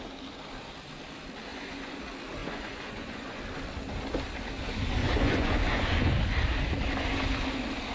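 Mountain bike tyres rolling over loose gravel and dirt on a rough trail, with wind rushing over the camera microphone. The rumble and wind grow louder about five seconds in, as the bike picks up speed, then ease off a little near the end. A faint steady hum runs underneath.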